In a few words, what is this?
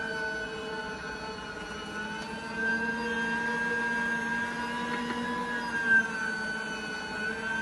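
meat grinder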